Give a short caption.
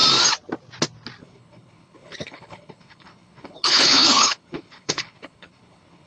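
Cordless drill boring pocket holes through a pocket-hole jig into 15 mm melamine board.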